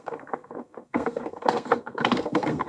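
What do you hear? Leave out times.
Wacky Washer toy washing machine being handled and run: plastic rattling and clattering, with the small plastic clothes pieces knocking about inside and scattered clicks and thunks as it is tipped and set down.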